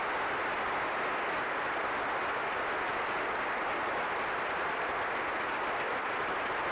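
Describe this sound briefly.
Audience applauding: a loud, steady patter of many hands clapping.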